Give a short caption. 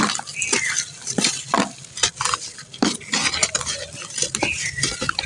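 Dry, hard clay soil lumps being crumbled and crushed by rubber-gloved hands: irregular crackles and sharp clicks of breaking clods and loose grit.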